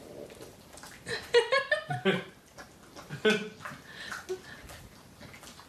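Short wordless bursts of a person's voice, a chopped run about a second in and another shorter one near the middle, while an English bulldog takes treat crumbs from a hand and eats them.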